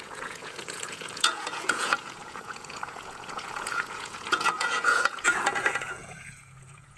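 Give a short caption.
A metal spoon stirring a thick beef curry in an aluminium pot, clinking against the pot amid wet sloshing of the sauce.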